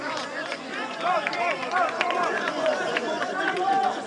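Several people's voices overlapping, calling out and talking at once with the words indistinct, as players and spectators react to a goal.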